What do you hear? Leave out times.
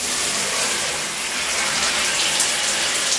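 Handheld shower head spraying water onto potted plants in a bathtub: a steady hiss of spray hitting leaves, soil and the tub.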